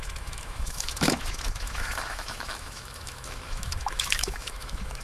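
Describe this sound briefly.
Hands digging and scooping through wet mud and muddy water in a shallow trench: squelching and sloshing.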